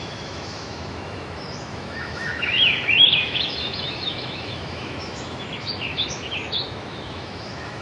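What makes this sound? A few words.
bird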